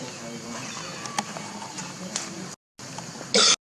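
One short, loud, cough-like burst about three and a half seconds in, set between two brief gaps of dead silence, over faint outdoor background with a few small clicks.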